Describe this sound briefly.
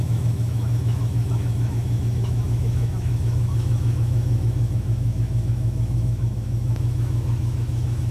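LS V8 in a swapped Mazda RX-7 FD started.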